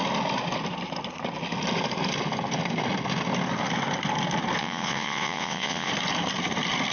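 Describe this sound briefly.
Kids' ride-on Dodge toy truck converted to radio control, its brushless electric motor and gear drive running while the hard plastic wheels rumble over cracked asphalt.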